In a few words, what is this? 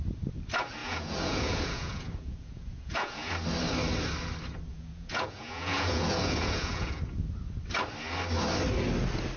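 engine starter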